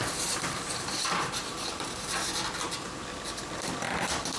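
Paper rustling and rubbing as hands fold and crease a square of origami paper, with short crinkles about a second in and again near the end.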